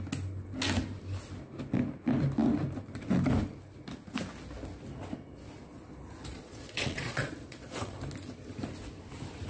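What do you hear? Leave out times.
Cardboard shipping box being opened by hand: irregular bursts of rustling, scraping and tearing of cardboard and packing tape.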